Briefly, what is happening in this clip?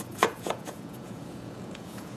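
A knock.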